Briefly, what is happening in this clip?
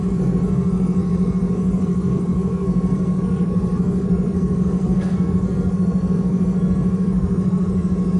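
Steady engine and airflow drone inside the cabin of a Boeing 717-200 airliner, its two tail-mounted Rolls-Royce BR715 turbofans giving a constant low hum with a thin higher tone over a rushing noise.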